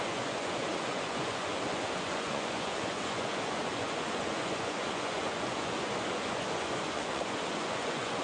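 Mountain stream rushing over rocks in small rapids: a steady, even rush of water.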